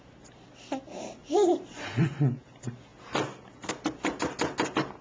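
Brief vocal sounds about a second in, then a run of laughter near the end: about eight short, quick bursts.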